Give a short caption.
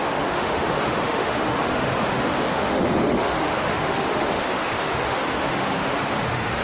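Wind rushing over the microphone of a wingsuit flyer's camera in flight: a loud, steady, even rush of airflow.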